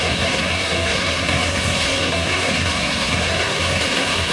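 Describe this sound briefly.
Heavy diesel machinery running with a steady, unbroken drone and hiss that holds the same pitch and level throughout.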